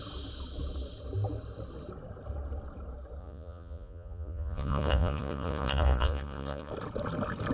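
Scuba diver breathing through a regulator underwater, over a steady low rumble of water on the camera housing. The hiss of an inhalation fades out in the first two seconds, and about halfway through an exhalation sets off a long stream of crackling, gurgling bubbles.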